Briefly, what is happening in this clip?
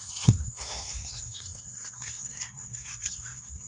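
A steady high-pitched drone of insects.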